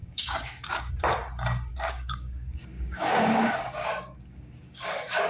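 Short scraping strokes and light knocks of hand work on a wooden plane body: marking out along a try square and handling the block. There are several quick strokes in the first half, then two longer scrapes.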